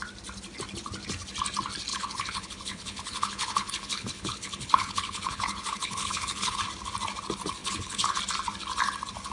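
Bamboo matcha whisk (chasen) whisking tea in a ceramic bowl: a rapid, steady scratchy brushing of the tines through the tea against the bowl, stopping near the end.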